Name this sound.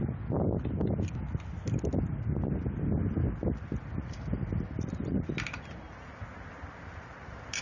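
wrench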